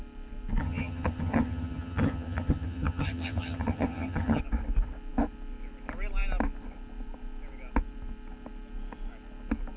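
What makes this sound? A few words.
electrical hum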